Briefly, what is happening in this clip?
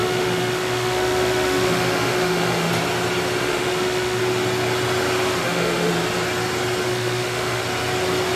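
Sanitaire SC5815A commercial upright vacuum cleaner running steadily with a constant motor hum and whine, pushed back and forth over carpet; the level swells and eases slightly with the strokes.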